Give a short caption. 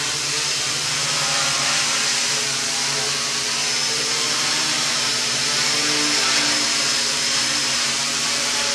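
Quadcopter with four KDA 20-28M brushless motors and 10-inch Gaui props buzzing while it hovers, the pitch wavering as the throttle corrects.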